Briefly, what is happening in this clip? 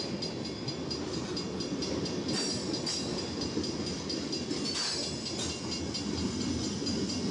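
Freight cars of a long manifest train rolling steadily past close by: a continuous rumble of steel wheels on rail, with occasional sharp clicks as the wheels pass over rail joints.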